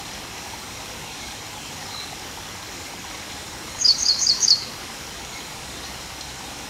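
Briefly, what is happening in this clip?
Ashy prinia calling.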